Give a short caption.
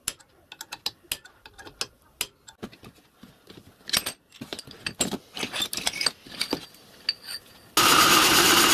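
Sharp, irregular taps of a hammer striking a centre punch on steel, marking out.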